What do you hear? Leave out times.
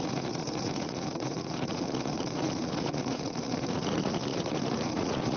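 Loud, steady rush of wind buffeting the microphone of a bicycle-mounted camera on a fast downhill ride, mixed with the road noise of the bicycle rolling over asphalt.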